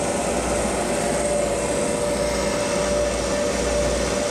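Kellenberger 1000U universal cylindrical grinder running: a steady machine whir with one steady humming tone through it, swelling slightly in the first half-second, from the spinning grinding spindle and the variable-speed workhead.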